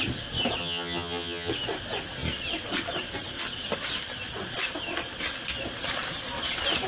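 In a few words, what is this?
chicken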